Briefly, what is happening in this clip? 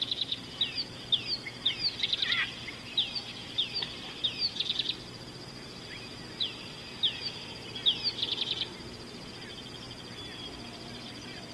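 Wild birds calling.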